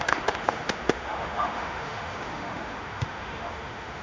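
Several sharp hand claps, about five a second, in the first second or so as a goal goes in. Then faint voices carry across the pitch.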